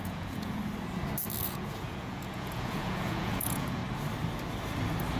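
Zip ties being pulled through their locks, giving two short rasping zips, with a few clicks of handling at the start, over a low steady rumble.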